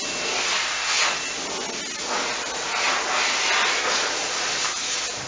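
Compressed-air paint spray gun hissing as it sprays paint, the hiss swelling and easing several times with the passes.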